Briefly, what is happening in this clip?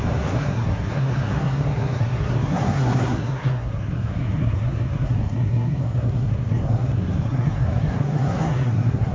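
A field of dirt-track modified race cars running around the track.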